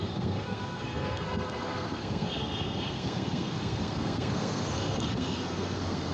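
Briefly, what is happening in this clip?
Electric tram approaching and passing close by.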